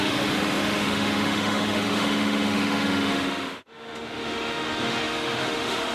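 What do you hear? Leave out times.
2006 Bayliner 192's MerCruiser 4.3-litre V6 sterndrive running at speed on the water.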